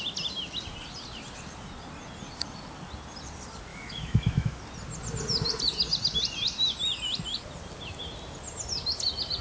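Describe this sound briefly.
Wild songbirds singing outdoors: repeated short phrases of high, rapid chirps and trills.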